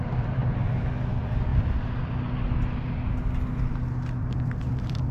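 Car cabin noise while driving: a steady low engine-and-road drone, with a few faint ticks in the second half.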